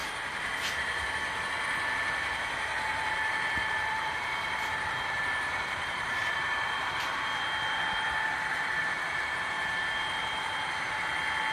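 A long model railroad freight train running on the layout's track: a steady hiss of rolling cars with a high whine that swells and fades, and a few faint clicks.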